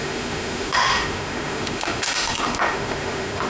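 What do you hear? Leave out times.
Kitchen clinks and knocks.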